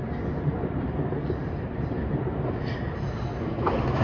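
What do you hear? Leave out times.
Electric commuter train approaching on the track close below.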